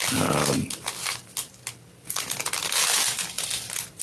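Small plastic baggies of diamond painting drills crinkling as they are picked up and handled, in two stretches with a short lull in the middle.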